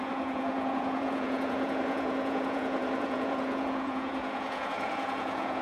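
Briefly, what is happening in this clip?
Milling machine running a slitting saw through a copper block: a steady machine hum with a strong low tone and the noise of the cut.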